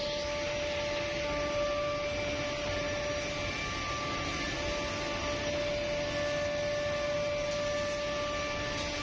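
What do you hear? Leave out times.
Holztek CNC nesting router running on panel stock: a steady hiss with thin whining tones of its spindle that come and go.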